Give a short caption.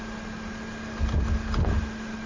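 Steady faint electrical hum from the recording setup, with short desk knocks from working the computer.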